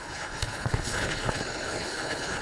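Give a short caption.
Steady wind and surf noise at the water's edge.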